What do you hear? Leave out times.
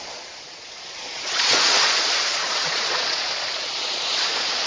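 Small waves breaking and washing up a sandy beach.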